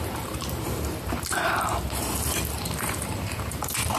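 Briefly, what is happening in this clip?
A person eating close to the microphone, a meal of instant noodles and breaded fried cheese: irregular chewing with wet mouth clicks and smacks, and a few louder bites and crunches scattered through.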